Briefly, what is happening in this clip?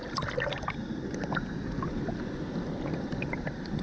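Water sloshing and lapping against a camera held half-submerged at the surface of a waterfall's plunge pool, with many small sharp splashes and bubble pops over a steady rush of the falling water.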